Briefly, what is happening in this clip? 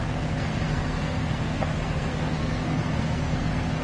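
Heavy paving machinery's engines running steadily.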